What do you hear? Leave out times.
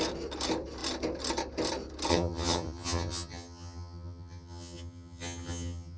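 Ratchet chain load binder being cranked to tension a tie-down chain, its ratchet clicking in quick runs with the steel chain rattling and clinking, over a steady low hum.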